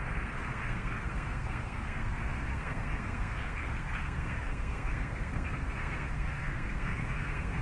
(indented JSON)
{
  "title": "Oud Vliegveld, Gent, België - Oud Vliegveld",
  "date": "2019-02-03 17:24:00",
  "description": "[Zoom H4n Pro] Sundown at the old airstrip in Oostakker/Lochristi. In the First World War, the Germans deposited tonnes of sand on the site to turn it into an airstrip. It was never used because the war ended, and now the sand is being mined. This created a large body of water, home to many birds.",
  "latitude": "51.09",
  "longitude": "3.80",
  "altitude": "10",
  "timezone": "Europe/Brussels"
}